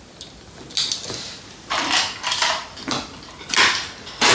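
Small plastic toy pieces clattering and rattling as they are handled and sorted, in several short bursts, the loudest about three-quarters of the way in.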